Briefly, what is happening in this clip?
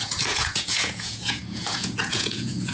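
Cardboard product box and its sleeve being handled: irregular dry scrapes, rustles and small knocks of card sliding and tapping against card.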